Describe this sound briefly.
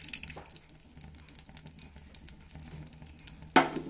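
Oil heating in a cooking pot, with a faint crackle of small pops.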